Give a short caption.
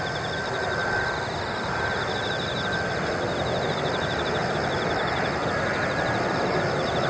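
Boeing 777-200ER jet on final approach with its landing gear down and its GE90 engines at low approach power, a steady rushing jet noise growing slowly louder as it nears.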